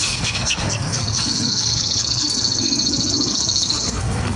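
A songbird trilling: one high, rapid trill about three seconds long, starting about a second in, over a low steady outdoor rumble.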